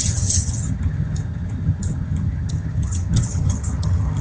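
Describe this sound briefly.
Steady low rumble of a moving car heard from inside the cabin.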